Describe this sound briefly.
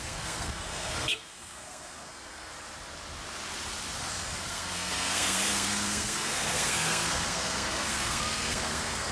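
Street traffic with buses and cars driving past, their engines rising and falling in pitch as they pull away.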